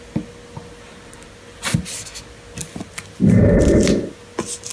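Knife slitting the plastic shrink-wrap on a cardboard tablet box, a few light scrapes and taps, then a loud crinkling rustle as the film is pulled away, lasting under a second, about three and a half seconds in.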